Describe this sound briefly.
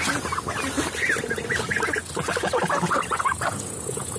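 Young Linda geese feeding together on a zucchini: rapid wet pecking and bill-smacking in quick clusters, with soft goose calls now and then.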